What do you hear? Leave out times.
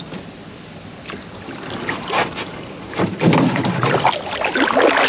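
Paddle strokes and water splashing around a small paddled boat, with light knocks against the hull: a few faint ones early.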